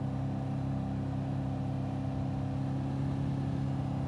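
Engine of an open-cockpit vehicle running at a steady speed while cruising, its hum holding one pitch, with road and wind noise over it.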